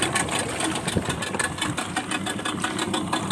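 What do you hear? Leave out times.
Fishing boat's engine running steadily at low revs with a fast, even chug.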